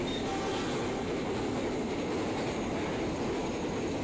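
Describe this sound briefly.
Argo Parahyangan express train passing close at speed on the next track.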